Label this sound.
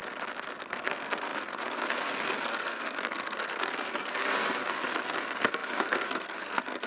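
rain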